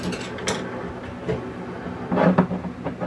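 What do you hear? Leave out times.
Small clinks and taps of painting tools being handled at the work table: about a dozen short sharp clicks, several in quick pairs, with a faint steady hum underneath.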